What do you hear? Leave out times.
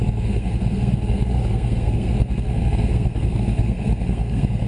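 Formula Offroad buggy's engine idling steadily, heard from inside the cockpit.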